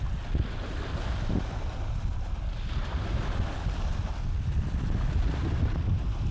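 Steady rumbling noise on the microphone, like wind or handling noise, with soft rustling as cross-stitch canvas and thread are handled. It grows louder near the end.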